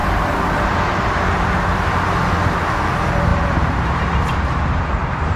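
Steady rush of wind and road noise from a moving vehicle, with a low rumble underneath, starting abruptly.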